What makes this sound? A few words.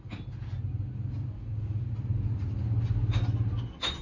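lathe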